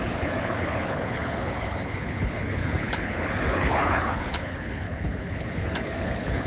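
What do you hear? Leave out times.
Road traffic: a steady run of cars and vans driving past.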